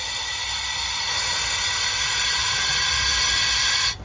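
Compressed shop air hissing through a boost leak detector's ball valve as it pressurizes a diesel truck's turbo intake system, growing steadily louder, then cut off suddenly near the end as the valve is shut.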